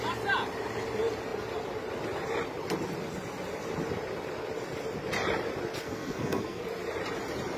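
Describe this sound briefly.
A motor engine running steadily.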